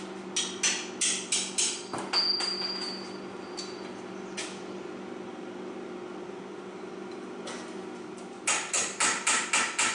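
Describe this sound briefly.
Hammer tapping on metal tubing of a paramotor frame.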